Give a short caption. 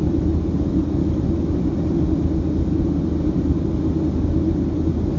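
Steady low rumble of a Boeing 737-700's CFM56-7B turbofan engines and the airflow, heard inside the cabin from a window seat over the wing during the climb after takeoff.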